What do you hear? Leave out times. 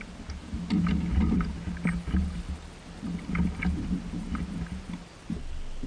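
Scattered knocks and clatter of a bull redfish being netted and brought aboard a Hobie fishing kayak, the net and fish bumping against the hull, with low rumbling throughout.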